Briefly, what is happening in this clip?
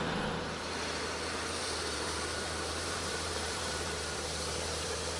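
Claas Xerion 3800 tractor's engine running steadily under load as it pulls a nine-furrow reversible plough through the soil, a low continuous drone.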